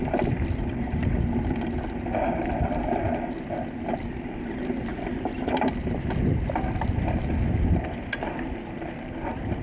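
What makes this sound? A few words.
engine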